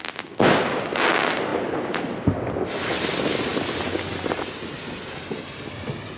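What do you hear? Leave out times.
Two Funke Kometenschauer 20-gram firework rockets launching one after the other.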